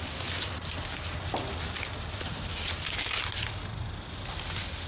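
Soft rustling and light taps of letters and a paper envelope being handled, in a few short clusters over a steady low hum.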